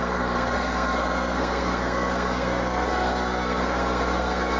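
Small engine of a walk-behind cultivator running steadily as it works a furrow between sugarcane rows.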